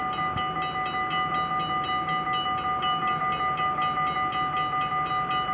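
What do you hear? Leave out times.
Level-crossing warning bells, mechanical strikers on bells, ringing a fast, steady clatter of strokes.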